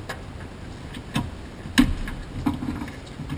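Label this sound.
wiring harness clips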